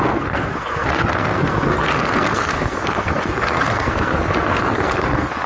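Wind buffeting the microphone over the road noise of a moving vehicle, a rushing, fluctuating noise.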